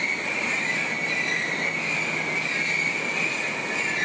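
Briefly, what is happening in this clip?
Continuous barge unloader running in a grain barge, its bucket elevator scooping grain: a constant rushing noise with a steady high-pitched metallic squeal on top.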